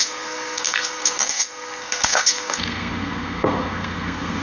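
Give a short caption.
Small steel parts of a differential clinking and tapping against metal in a quick, irregular run of light clinks.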